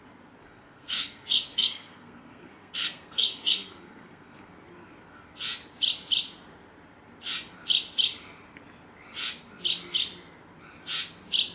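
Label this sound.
bird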